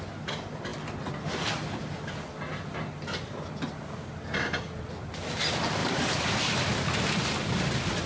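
Excavator's diesel engine running steadily while its bucket tears into a wooden roof, with irregular cracking and crunching of splintering timber and debris. The breaking grows louder about two-thirds of the way through.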